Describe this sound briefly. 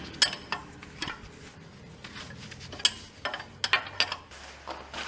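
Irregular metallic clicks and clinks of hand tools and metal parts being handled during work on a vehicle chassis, with a few louder knocks.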